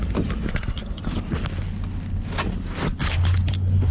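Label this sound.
camera handling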